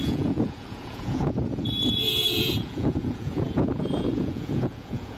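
Road and engine rumble heard from inside a moving car, with a vehicle horn sounding for about a second near the middle and two short, fainter toots, one near the start and one about three and a half seconds in.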